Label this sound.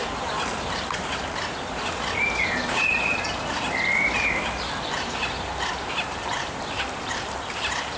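flamingo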